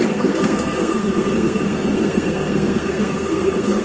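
Cabin noise of a Bombardier CRJ1000 taxiing: a steady hum from its idling rear-mounted turbofan engines and the cabin air, with a thin steady whine above it.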